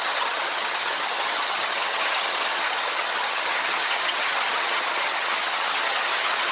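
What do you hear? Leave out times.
Whitewater river rapids rushing and splashing steadily, heard up close from a kayak running through them.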